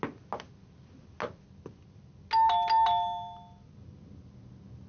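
Doorbell chime ringing a two-tone ding-dong, struck twice in quick succession about halfway through and fading within about a second. Before it, a few light footsteps on a hard floor.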